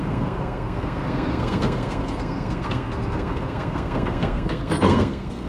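Heavy fire pumper truck coasting down a tilted deck trailer, its tyres rolling over the steel-and-wood deck in a steady low rumble with scattered clicks. A loud clunk a little over four and a half seconds in.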